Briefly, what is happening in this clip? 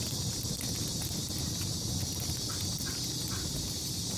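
Close-up food-prep handling sounds on a wooden cutting board: lemon slices being pressed into slits cut in a whole red sea bream and a knife cutting through a lemon, heard as scattered small clicks and taps.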